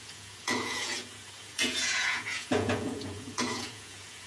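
Steel slotted spatula scraping against the side of an iron kadhai four times, about once a second, as it turns gujiya frying in oil. Faint sizzling of the oil in between.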